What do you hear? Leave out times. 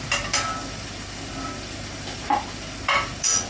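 Metal spoon clinking and scraping against dishes and a plate in short bursts.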